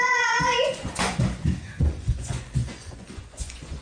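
A child's voice holding one steady high note, which stops about half a second in. It is followed by scattered light knocks and rustles.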